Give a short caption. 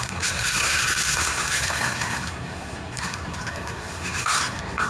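Small azurite stones rattling and scraping as they are tipped from a plastic tub onto a wooden board and pushed around with a gloved fingertip.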